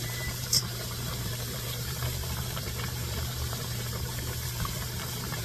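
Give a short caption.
Flour dumplings deep-frying in a pot of hot oil: a steady sizzle and bubble, over a low steady hum.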